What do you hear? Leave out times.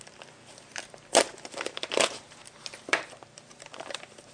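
Thick plastic MRE outer bag being torn open by hand, crinkling and crackling, with a few sharper crackles.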